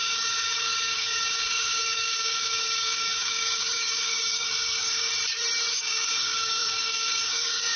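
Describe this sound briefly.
Small handheld high-speed rotary tool running steadily with a constant high whine as it works rust off a chrome moped luggage rack.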